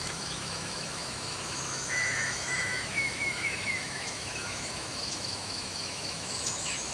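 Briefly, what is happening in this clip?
Dawn chorus: scattered bird calls and chirps over a steady, high, pulsing insect trill.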